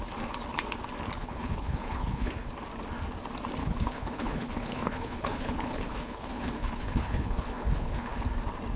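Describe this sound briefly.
Mountain bike riding over a rough dirt trail: the bike rattles and knocks over bumps, with wind rumbling on the microphone.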